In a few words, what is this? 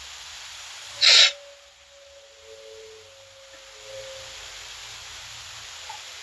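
breath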